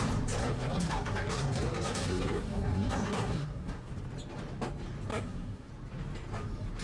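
A car rolling slowly along the steel decks of a car-carrying shuttle train's open wagons, heard from inside the car: a low rumble with irregular metal clanks and knocks from the deck plates.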